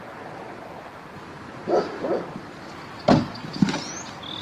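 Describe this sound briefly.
Thrown knives sticking into a wooden target board.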